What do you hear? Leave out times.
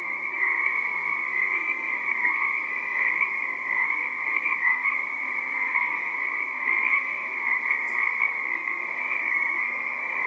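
Dense chorus of many Pacific tree frogs (Pacific chorus frogs) calling steadily at night.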